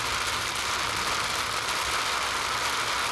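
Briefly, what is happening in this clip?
Heavy rain hitting a moving car's roof and windshield over tyre and road noise, heard from inside the car.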